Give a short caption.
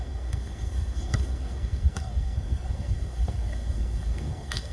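Beach volleyballs being struck by players' hands and arms.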